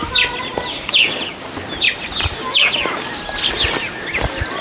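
Birds chirping: short, high, falling chirps repeated about once or twice a second, faint over a quiet outdoor background.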